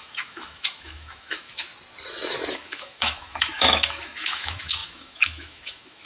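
Close-miked clicks and crackles of salt-grilled king prawns being peeled by hand and eaten, with a few dull knocks.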